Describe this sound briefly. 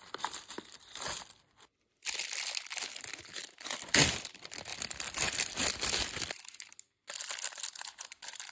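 Plastic candy bags and wrappers crinkling and rustling as they are handled, one bag cut open with scissors, and wrapped packs set into plastic organizer bins. The sound comes in repeated bursts with short silent gaps between them.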